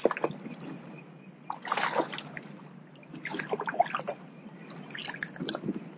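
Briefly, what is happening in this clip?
A small hooked bass splashing at the water's surface in several short, irregular bursts as it is reeled in and lifted out.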